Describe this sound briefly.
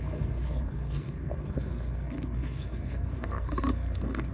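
Small clicks and scrapes of hands working a plastic headlight assembly and its bulb socket, over a low steady rumble.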